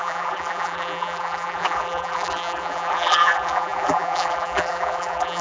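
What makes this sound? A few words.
shouting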